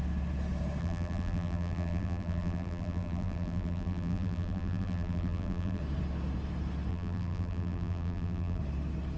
Nagranie przystani promowej oraz odpływającego promu w Świbnie.
Poland